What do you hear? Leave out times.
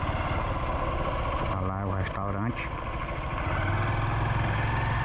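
Motorcycle engine running at low riding speed, with wind rushing over the helmet-mounted microphone; the engine note rises a little now and then as the throttle opens.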